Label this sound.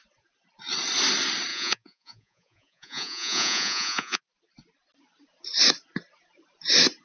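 kinetic sand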